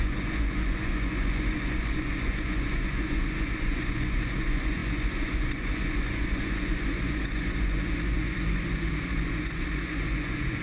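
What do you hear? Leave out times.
Steady drone of a Pegasus XL microlight trike in flight: its Rotax 447 two-stroke twin and pusher propeller running evenly, mixed with wind rushing past the wing-mounted camera.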